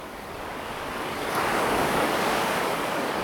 屏鵝公路, Chuanfan Rd., Hengchun Township - At the beach
At the beach, Sound of the waves, Birds sound, traffic sound, Not far from temples
Zoom H2n MS+XY
Pingtung County, Taiwan, 23 April 2018, 06:24